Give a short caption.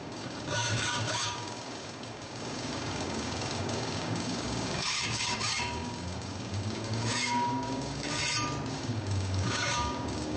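A small hand file rasping on the steel spine of a knife clamped in a vise, cutting decorative filework.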